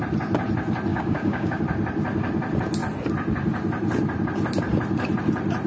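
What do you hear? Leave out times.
A steady machine-like drone with a fast pulsing rhythm, and a few sharp clicks from handling the phone box and its packaging.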